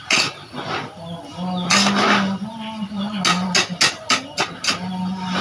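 Granular fertilizer rustling and crunching as it is scooped and stirred by hand on a plastic tarp, with a quick run of sharp clicks a little past the middle. A steady low hum sounds in the background at times.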